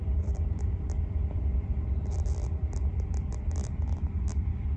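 Steady low rumble with a constant hum over it, and brief high-pitched ticks scattered through, about ten of them.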